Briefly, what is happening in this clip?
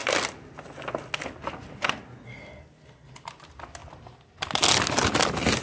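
Large sheets of painted paper, stuck together with acrylic paint, being handled and pulled apart, crinkling and rustling.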